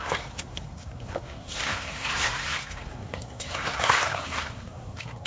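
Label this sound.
water splashing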